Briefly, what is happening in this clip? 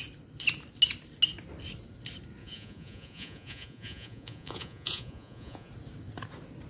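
Flat-blade screwdriver scraping and clicking against the carbon-brush cap on a Makita angle grinder's motor housing as the cap is worked loose.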